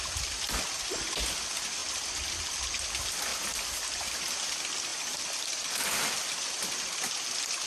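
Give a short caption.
Steady hiss of running water.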